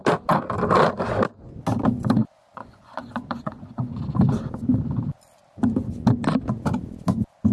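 Clamps clattering and wooden boards knocking and scraping on a workbench as they are handled, laid down and stacked; a string of short knocks and clicks with sliding scrapes between.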